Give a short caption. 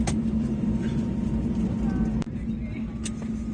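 Steady low drone of an Airbus A320 cabin parked at the gate, the air-conditioning running, with scattered sharp clicks and knocks.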